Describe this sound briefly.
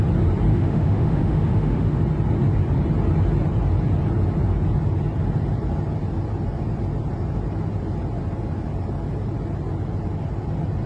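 Steady low drone of an airliner in flight, heard from inside the passenger cabin: engine and airflow noise with no breaks.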